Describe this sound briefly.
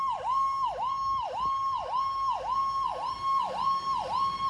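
Fire engine siren cycling fast.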